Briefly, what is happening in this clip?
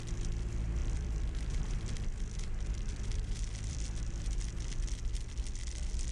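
Ex-military Land Rover 110 hard top driving in heavy rain, heard from inside the cab: a steady low engine and drivetrain drone under the hiss of rain and wet road.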